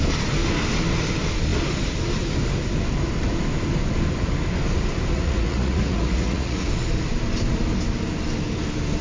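Wind buffeting the phone's microphone: a steady low rumble that rises and falls slightly.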